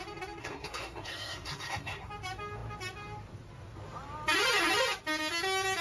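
Bus-stand traffic: bus engines running with vehicle horns sounding, and a run of pitched notes stepping up and down like a tune. About four seconds in comes one loud horn blast, under a second long and wavering in pitch.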